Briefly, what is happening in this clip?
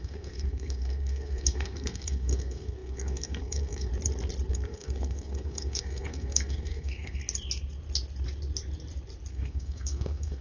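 Thin stream of water from a bathroom tap trickling and dripping while a cat laps at it: a fast, irregular patter of small wet clicks over a low steady hum.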